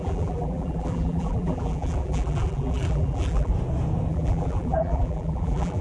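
Steady low rumble, with light irregular scuffs and taps of two grapplers shifting on a foam mat.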